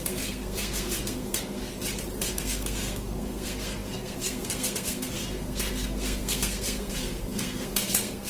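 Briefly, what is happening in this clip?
Knitting needles clicking faintly and irregularly, with the light rustle of yarn, as stitches are knitted by hand. A low steady hum runs underneath.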